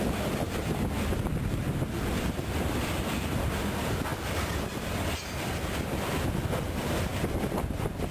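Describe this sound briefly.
Freight train cars rolling past close by: a steady rumble of steel wheels on the rails with repeated clacks.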